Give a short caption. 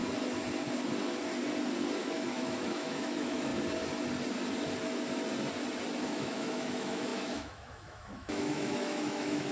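Tyre-retreading buffing machine running steadily as it spins a large tyre casing: an even hum made of several held tones under a strong hiss.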